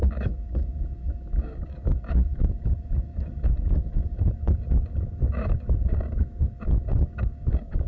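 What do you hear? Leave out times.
Wheelchair rolling over paving stones, heard through a camera mounted on the chair: a constant low rumble with frequent rattles and knocks, and a thin steady whine underneath.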